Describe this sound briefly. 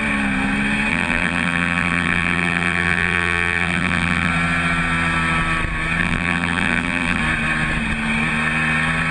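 1988 Honda CBR400RR's inline-four engine at racing revs, its pitch climbing and dropping in steps as it is shifted up and down through the gears, under steady wind noise.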